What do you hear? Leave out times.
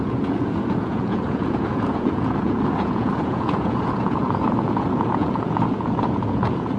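HO-scale model goods train rolling past on sectional track: a steady rumble of small wheels on the rails with scattered clicks.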